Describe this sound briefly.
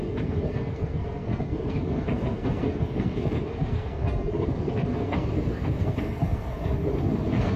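A MEMU electric passenger train running past at speed, its wheels clattering over rail joints.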